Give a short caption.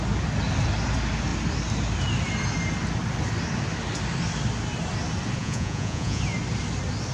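Steady outdoor background rumble and hiss, with a few faint short chirps now and then.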